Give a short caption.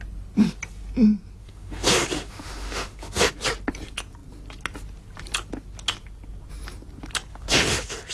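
A man eating ravenously from a porcelain rice bowl: chewing, with quick clicks of chopsticks against the bowl and a few louder rushing sounds as food is shoveled into his mouth.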